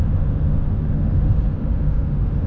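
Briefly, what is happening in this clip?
Steady low rumble of road and wind noise inside a van cruising at highway speed.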